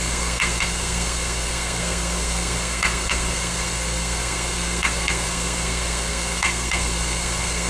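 Fire button of a squonk mod clicking in pairs, a press and a release, four times about two seconds apart while the new coils are pulsed. The clicks are faint and short over a steady low hum.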